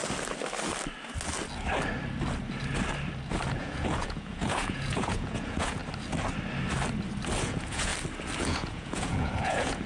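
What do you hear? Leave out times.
Footsteps of a person walking through dry grass and brush.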